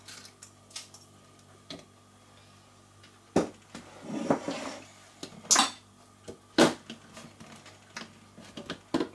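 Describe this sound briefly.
Scattered knocks and clicks of plastic kitchenware being handled: chopped onion scraped into a food processor bowl.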